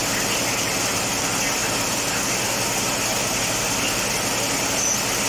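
Mazda CX-9 engine idling steadily with the air-conditioning system running while refrigerant is charged in through manifold gauges.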